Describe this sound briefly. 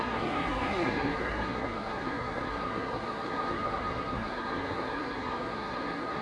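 A JR East 209-series electric train standing with a steady high-pitched electrical whine.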